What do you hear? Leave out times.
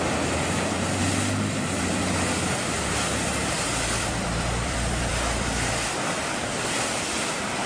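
Ocean surf breaking and churning in a harbour inlet, with heavy wind noise on the microphone.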